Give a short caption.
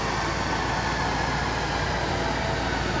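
Porsche Cayenne Turbo S E-Hybrid coasting down on a chassis dynamometer.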